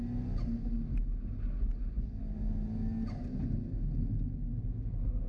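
2006 Subaru WRX STI's turbocharged 2.5-litre flat-four running under load, heard from inside the cabin as a loud low rumble, with a few sharp clicks.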